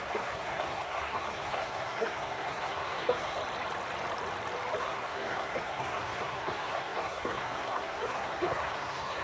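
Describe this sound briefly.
Flowing water, rushing and babbling steadily with no rise and fall.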